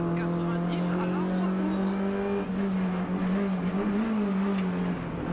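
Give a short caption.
Renault Clio RS rally car's four-cylinder engine at high revs, heard from inside the cabin.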